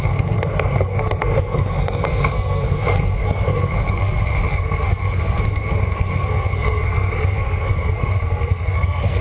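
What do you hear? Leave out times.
Steady wind rush and road rumble on a handlebar-mounted camera as a road bike rolls along tarmac.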